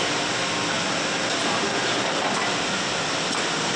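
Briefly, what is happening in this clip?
Steady mechanical noise of an engine assembly line.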